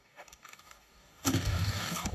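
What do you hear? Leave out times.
A small diecast toy car splashing into a shallow tub of water: a few light clicks.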